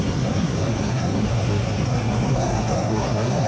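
Turboprop aircraft in flight: a steady engine drone with a low hum under the rush of air, as heard from on board an aircraft flying in close formation.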